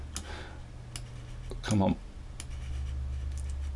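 About five faint, scattered computer mouse clicks over a low steady hum.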